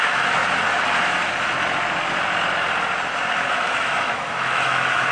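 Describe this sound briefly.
John Deere 5220 tractor's three-cylinder diesel engine running.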